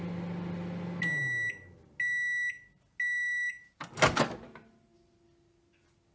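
A microwave oven finishing its cycle. Its low hum winds down, three high beeps follow, and then comes a sharp clatter of the door latch opening, the loudest sound, about three and a half seconds in.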